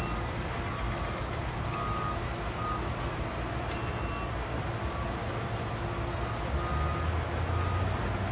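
Steady low rumble of heavy demolition machinery, swelling near the end, with a distant reversing alarm beeping roughly once a second.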